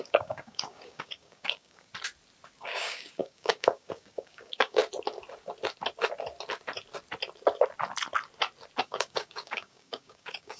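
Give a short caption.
Close-up chewing of a butter-toasted sandwich with crisp lettuce, spam and egg: steady irregular crunching of toast and lettuce, with a few louder bites.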